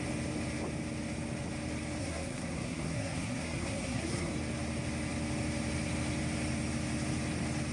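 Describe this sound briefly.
Bruce SGV-400 vibratory hammer driving a steel sheet pile, a steady, loud mechanical hum together with the diesel engine of its hydraulic power pack running, with a thin high whine over it.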